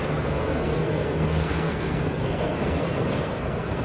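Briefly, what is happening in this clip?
Empty covered hopper cars of a freight grain train rolling past on jointed track, a steady rumble and rattle of steel wheels on the rails.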